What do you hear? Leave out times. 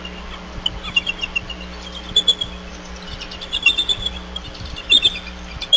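Bald eagles calling.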